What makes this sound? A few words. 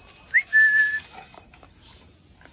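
whistle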